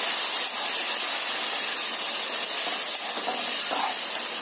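Steady sizzling hiss of water just added to potatoes, tomatoes and spices frying in hot oil in an aluminium kadhai.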